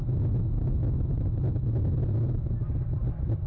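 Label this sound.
wind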